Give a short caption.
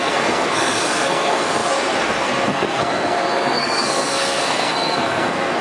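São Paulo Metro Fleet D train D45 running along the station platform: a loud, steady rolling of wheels on rail.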